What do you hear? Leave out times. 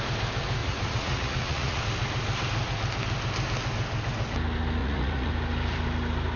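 Tractor engine running steadily while potassium chloride granules pour from a big bag into a spreader hopper.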